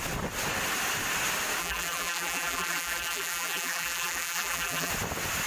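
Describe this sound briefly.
Heavy rain pouring and strong wind gusting in a whirlwind storm: a steady rushing noise.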